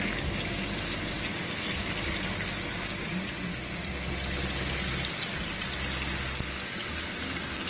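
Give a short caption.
Thin strips of raw beef sizzling in hot oil in a stainless steel pot as they are dropped in to brown.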